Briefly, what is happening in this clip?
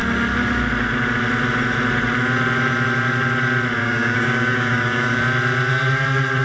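Quadcopter's electric motors and propellers heard through its onboard camera.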